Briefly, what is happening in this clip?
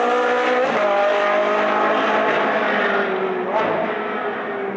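Ferrari 458 Challenge's naturally aspirated V8 pulling hard.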